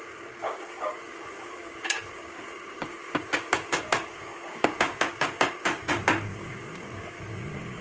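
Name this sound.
hammer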